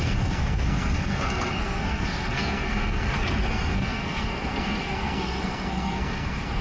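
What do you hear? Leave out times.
Tracked excavator's diesel engine running steadily while it digs.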